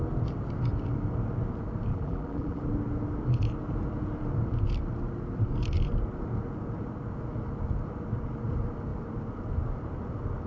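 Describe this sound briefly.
Steady low road and engine rumble of a car cruising at highway speed, heard inside the cabin, with a few brief high chirps now and then.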